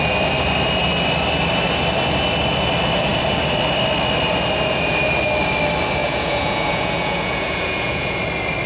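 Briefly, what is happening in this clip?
Twin rear-mounted turbofans of a large business jet.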